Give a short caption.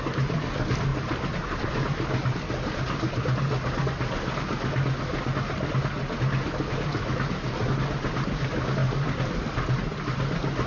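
Small boat under way on the water: a steady low hum with constant water and rushing noise.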